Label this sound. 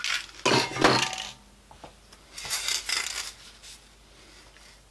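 spray paint can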